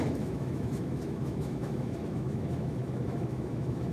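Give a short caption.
Room tone.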